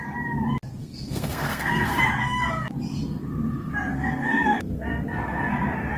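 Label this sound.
rooster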